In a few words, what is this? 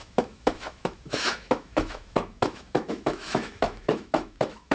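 hand slaps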